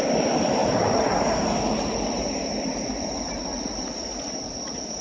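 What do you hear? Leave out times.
A vehicle passes.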